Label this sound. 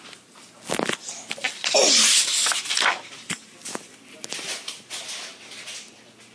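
book pages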